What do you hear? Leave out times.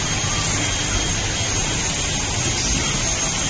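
Steady running noise of an automatic molded pulp tableware production line: a constant high hiss over a low hum and a faint steady whine, with a few brief louder swells of hiss.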